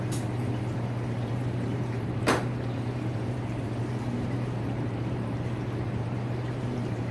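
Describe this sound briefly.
Parts-washer pump running with a steady low hum and liquid trickling.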